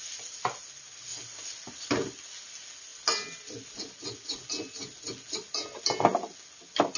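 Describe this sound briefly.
Metal utensils scraping and knocking against steel woks as instant noodles are stir-fried, with the frying sizzling.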